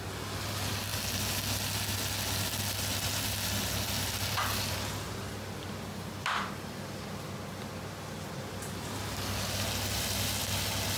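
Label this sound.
frying pan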